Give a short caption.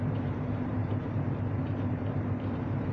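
Steady low machine hum with a constant tone.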